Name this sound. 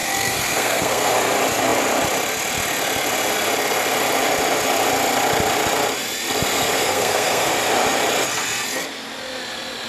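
chop saw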